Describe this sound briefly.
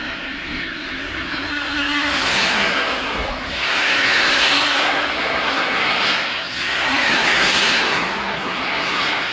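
Radio-controlled model airplane's engine running in flight, its pitch swinging up and down and growing loud in about four passes.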